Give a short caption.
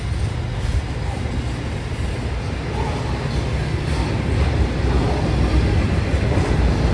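Container wagons of a freight train rolling past at speed.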